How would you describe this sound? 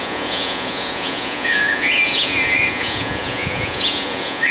Bluetit sparrows blackbird audio
Audio from video clips recorded this morning, Thurs 29 April 2021, in South Yorkshire. Blue tit right at the start of the recording. Some breeze has got picked up by the microphone on the camera. The bluetits are nesting in our garden and I've been filming them coming and going. They often perch and sing before going into the nestbox. Sometimes it's other bluetits visiting the garden rather than just the two who are nesting.
blackbird, bluetit, field-recording, garden, sparrows